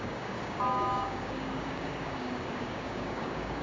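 A vehicle horn blasts once, briefly, about a second in, with fainter horn-like tones later, over a steady rushing background noise from the road and river below.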